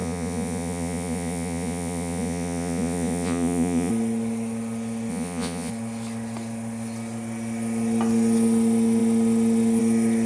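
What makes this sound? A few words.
vacuum pump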